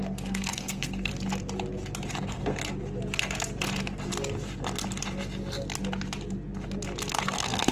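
Wrapper of a packaged bun crinkling and rustling in the hands as it is opened, in irregular crackles with louder bursts midway and near the end.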